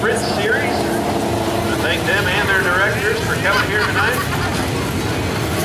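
Winged dirt sprint car's V8 engine running at low speed as the car rolls along, with people's voices talking over it.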